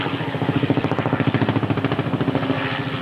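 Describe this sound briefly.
Helicopter flying past overhead.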